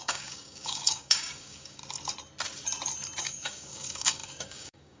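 Dry toasted whole spices and cashews poured from a plate into a stainless-steel mixer-grinder jar, rattling and clinking against the metal in a quick run of small clicks that stops suddenly near the end.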